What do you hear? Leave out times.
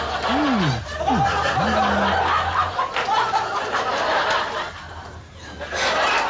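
A crowd laughing.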